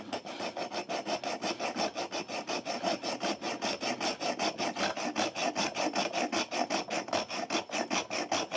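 Small hacksaw cutting through a thin metal tube by hand, in fast, even back-and-forth strokes, about five a second.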